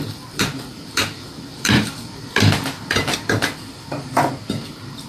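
Table knife cutting through a stack of buttered potato pancakes, its blade clicking and scraping against the ceramic plate in a run of sharp taps about every half second, stopping near the end.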